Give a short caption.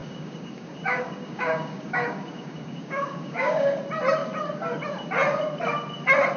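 Pack of beagles baying and yelping in full cry as they run a rabbit, many voices overlapping in quick repeated calls.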